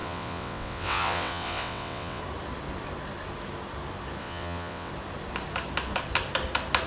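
A brief rustle, then a quick run of about ten light clicks over a second and a half, over a low steady hum.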